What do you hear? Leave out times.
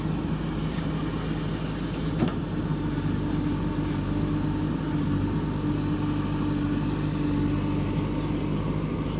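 JCB 3DX backhoe loader's diesel engine running steadily under load as the backhoe digs and loads soil. A few sharp knocks stand out.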